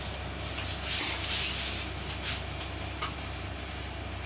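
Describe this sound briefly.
A few short knocks and bumps of things being handled or set down in a kitchen, like a cupboard or drawer shutting.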